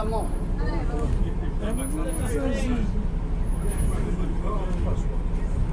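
Bus engine running steadily as it drives along, heard from inside the cabin, with passengers' voices talking over it.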